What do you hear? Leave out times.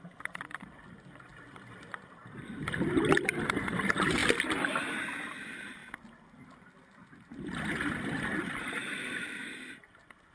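Scuba regulator breathing underwater.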